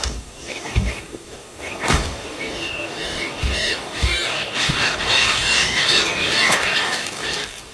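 A flock of birds calling, a few calls at first and then many overlapping calls that grow thicker toward the end. A sharp click about two seconds in fits the camper trailer's door shutting. Soft thumps fit footsteps on the wooden deck.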